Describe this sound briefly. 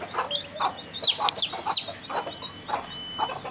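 Chickens clucking.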